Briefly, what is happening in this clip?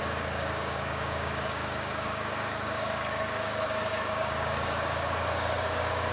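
Gravely 817 garden tractor engine running through its newly installed muffler, idling steadily.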